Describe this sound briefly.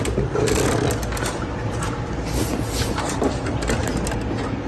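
Gloved hands working plastic clips and parts loose around a car's radiator and condenser: scattered clicks, knocks and rustling.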